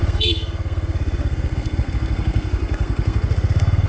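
Motorcycle engine running under way, with a steady rapid low pulse. It eases a little after a brief high chirp about half a second in, then picks up again near the end.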